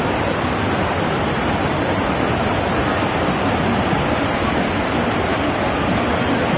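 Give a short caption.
Steady rush of a shallow rocky river running over boulders and small cascades.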